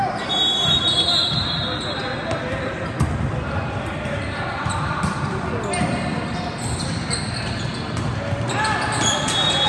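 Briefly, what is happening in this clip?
Echoing din of an indoor volleyball hall: many voices, with short high whistles several times.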